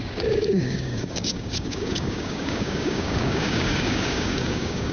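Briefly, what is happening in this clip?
Wind buffeting the microphone over waves washing against jetty rocks, with a few light clicks and knocks from handling the spinning rod and a freshly hooked smelt.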